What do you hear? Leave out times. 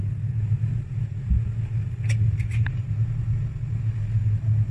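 A low steady hum with a few light clicks.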